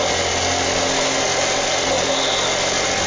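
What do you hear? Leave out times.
Scooter engine running steadily at an even pitch.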